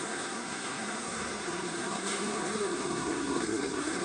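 Urschel Comitrol 2100 processor running: its electric motors, including the 40 hp impeller drive, give a steady hum and whir with a few steady tones. It grows slightly louder about halfway through.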